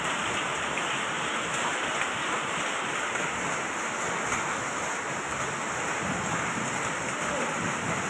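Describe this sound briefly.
Hailstorm: hail and heavy rain falling steadily on an unpaved street, puddles and nearby surfaces. The sound is a dense, even hiss with scattered small ticks.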